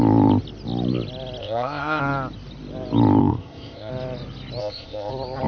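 A group of antelope calling: short pitched calls follow one another about every second, several overlapping, with two louder calls about half a second and three seconds in. Faint high chirps run underneath.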